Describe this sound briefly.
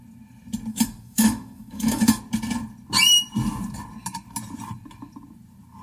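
Several sharp clicks and knocks of tools being handled on a wooden workbench.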